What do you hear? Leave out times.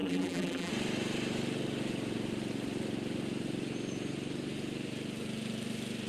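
1983 Bolens G11 LT lawn tractor's 11 hp Briggs engine, built up with raised compression and a different cam, running steadily under load as the tractor mows tall grass.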